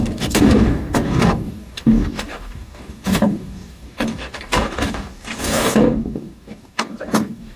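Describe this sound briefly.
Hand saw cutting wood in two long spells of rapid back-and-forth strokes, between shorter knocks and scrapes of wood being handled.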